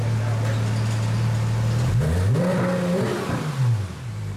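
Porsche 991 GT3's naturally aspirated 3.8-litre flat-six idling, then revved once about two seconds in. The pitch rises, holds for about a second and falls back to idle.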